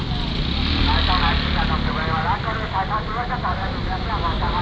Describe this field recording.
Walking in the streets of the town, Traffic sound, Vendors